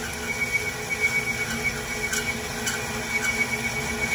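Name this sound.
bandsaw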